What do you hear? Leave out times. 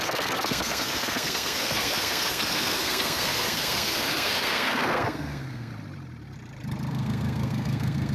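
Volkswagen TDI PD (Pumpe-Düse) diesel engine free-revving.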